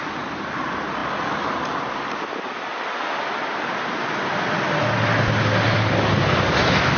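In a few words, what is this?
jet engine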